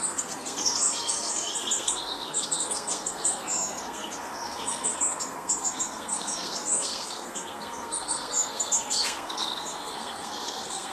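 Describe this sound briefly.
Small garden birds chirping and singing, many short calls overlapping throughout, over a steady background hum.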